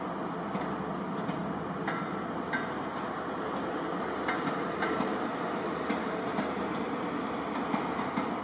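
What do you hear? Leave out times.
ScotRail High Speed Train (InterCity 125) with Class 43 diesel power cars passing slowly, engines running and wheels clicking over rail joints and pointwork.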